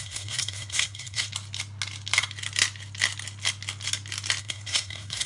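Hand pepper grinder being twisted, grinding black peppercorns in a quick, irregular run of crunchy clicks, several a second, over a low steady hum.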